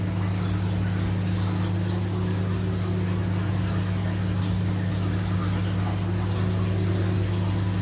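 Steady low hum of marine aquarium equipment running, with a faint wash of circulating water.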